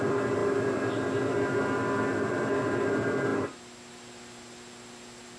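Playback of a field recording: steady hiss and mains hum of the recording, which cuts off abruptly a little past halfway, leaving only a fainter electrical hum.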